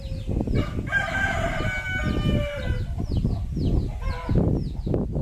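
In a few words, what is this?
rooster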